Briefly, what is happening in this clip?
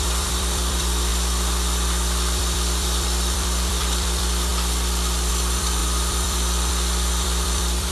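Vibratory bowl feeder running: a steady low hum from its drive with a continuous rattle of tubes travelling up the bowl's spiral track and along the linear feed track.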